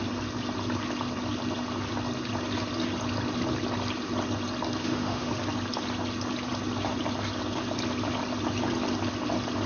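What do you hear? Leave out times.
Biscuit dough pieces frying in hot desi ghee in a kadhai: a faint, steady sizzle with a few small pops, the pieces just starting to fry.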